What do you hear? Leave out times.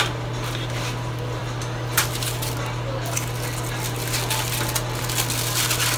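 A steady low hum under faint, intermittent rustling and crinkling.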